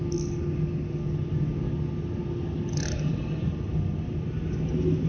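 Airbus airliner's turbofan engine and airflow heard from inside the cabin on approach: a steady drone with a low hum. Two brief hissy clicks cut through it, about half a second in and about three seconds in.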